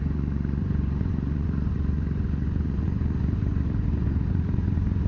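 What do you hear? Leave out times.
Yamaha V Star 1300's V-twin engine running steadily at highway cruising speed, heard from the saddle, with an even pitch throughout.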